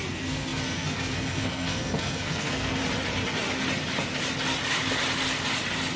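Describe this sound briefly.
Steady big-store background noise: a low hum under an even hiss, with a few faint clicks.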